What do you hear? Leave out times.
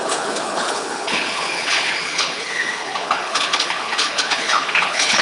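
Car assembly-line noise: metal parts and tools clinking and knocking at irregular intervals over a steady machinery hum.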